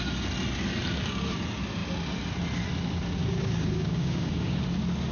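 Steady engine and road noise heard from inside a moving car.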